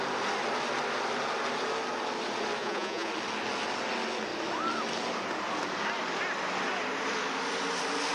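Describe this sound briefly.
A field of dirt late model race cars under racing power on a dirt oval: several V8 engines at once, their pitches rising and falling as the cars accelerate, lift and pass by. The sound is loud and continuous throughout.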